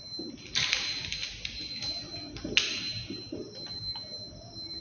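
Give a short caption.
Connecting wires being handled: clicks and rustles as crocodile-clip leads are untangled and clipped onto terminals.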